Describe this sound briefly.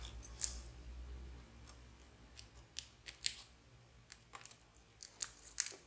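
Scattered small clicks and crinkly handling sounds as hands move a laptop LCD panel, lifted out of its lid, and work at its display cable.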